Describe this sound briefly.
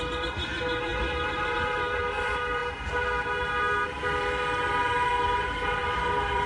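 Many car horns sounding together in long, overlapping blasts, their pitches changing as different horns start and stop, over the low rumble of slow traffic.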